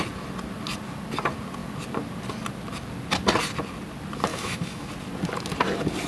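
Pages of a book being turned by hand: faint paper rustles and flicks, several over a few seconds. A louder one near the end comes as the book is shut.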